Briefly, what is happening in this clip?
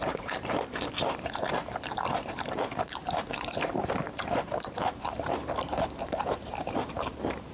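Close-miked wet chewing and slurping of stir-fried pepper japchae noodles: a dense run of small irregular mouth clicks.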